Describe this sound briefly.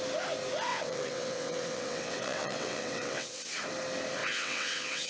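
A few plastic knocks as the lid is fitted.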